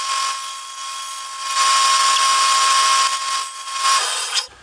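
Bandsaw running with a steady high whine, louder for about a second and a half in the middle as the blade cuts through a half-inch aluminum tube spacer held on a crosscut sled. The sound cuts off suddenly near the end.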